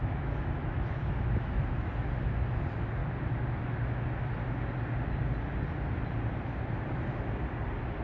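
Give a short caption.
Steady low rumble of distant road traffic.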